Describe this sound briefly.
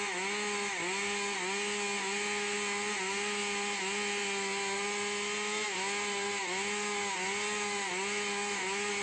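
Stihl two-stroke chainsaw running at full throttle while cutting through a wood block, its engine note dipping slightly in a regular rhythm as the chain bites.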